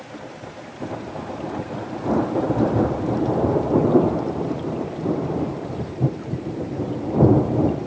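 A long roll of thunder that swells over the first few seconds and rumbles on, with a sharp clap about seven and a half seconds in, then dies away near the end. Rain falls steadily underneath.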